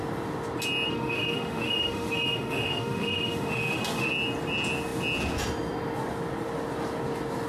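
Tram door-closing warning beeps, a rapid run of high beeps about two a second for some four seconds, ending with knocks as the doors shut, over the steady hum of the stationary tram's equipment.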